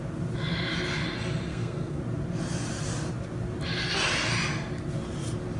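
A child breathing deeply during a yoga breathing exercise: three audible, hissy breaths, each under a second long, over a steady low room hum.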